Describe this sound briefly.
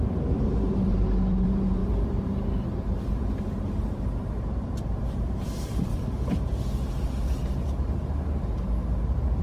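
Steady low rumble of engine and road noise from inside a car crawling in city traffic.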